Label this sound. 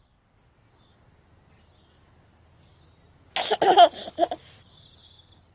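baby laughter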